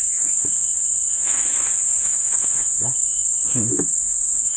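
Insects, crickets by their sound, keep up a steady, unbroken high-pitched drone. Faint rustling and a couple of soft knocks come and go beneath it.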